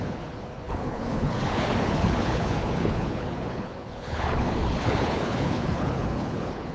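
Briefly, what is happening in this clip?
Sea surf.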